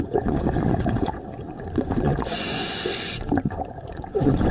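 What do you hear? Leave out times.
Scuba diver breathing through a regulator underwater.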